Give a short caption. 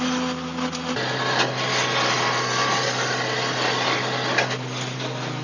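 Heavy manual lathe's electric drive humming steadily.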